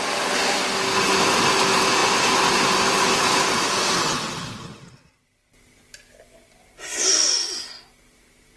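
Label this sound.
blender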